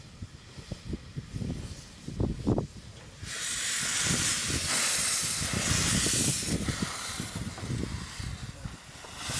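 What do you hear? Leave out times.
Narrow-gauge steam locomotive venting steam in loud hissing spells.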